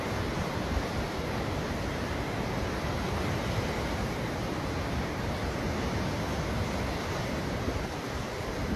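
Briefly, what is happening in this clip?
Sutlej River in flood: a loud, steady rush of fast-flowing water, with wind buffeting the microphone.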